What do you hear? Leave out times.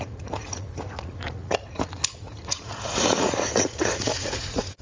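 Close-miked mouth sounds of eating chewy octopus tentacles.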